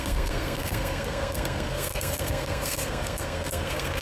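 Glossy Donruss Optic trading cards being flipped through by hand: faint, light, irregular clicks and scrapes of card stock sliding against card stock.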